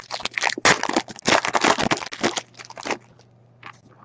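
Baseball card pack wrapper crinkling and cards being handled: a quick, irregular run of crackles and clicks that stops about three seconds in.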